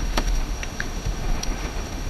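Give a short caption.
Handling noise: scattered light clicks and taps as a caught bream is unhooked and dropped into a plastic bucket.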